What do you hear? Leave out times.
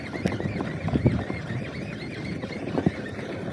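Steady drone of the sportfishing boat with water and wind, under a thin wavering whir from a baitcasting reel being cranked to work a jig.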